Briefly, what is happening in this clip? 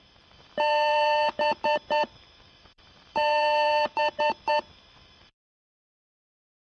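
Computer BIOS power-on beep pattern.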